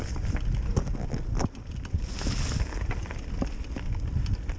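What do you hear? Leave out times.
Mountain bike riding downhill over rough ground: heavy wind buffeting the microphone, with a constant run of rattles and knocks from the bike and tyres over bumps.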